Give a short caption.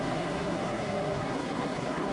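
New York City Subway L train pulling into an underground station. The wheels rumble on the rails while whining tones fall in pitch as it slows.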